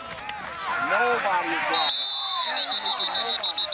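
Players and spectators shouting at a football play. About halfway through, a high shrill whistle sounds one held blast, then a quick run of short toots, typical of an official whistling the play dead after a tackle.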